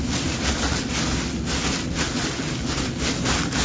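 Thin disposable plastic gloves crinkling and rustling in quick, irregular crackles as gloved hands roll and press a kimbap roll, over a low steady hum.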